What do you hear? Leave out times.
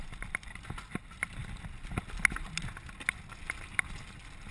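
Downhill mountain bike riding fast over a rough dirt trail: wind rumbling on the microphone, tyre noise, and frequent sharp rattles and knocks from the bike over bumps.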